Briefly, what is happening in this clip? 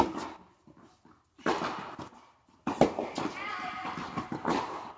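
Voices talking almost without pause, over the sharp hits of tennis balls struck by racquets and bouncing on the court during a rally.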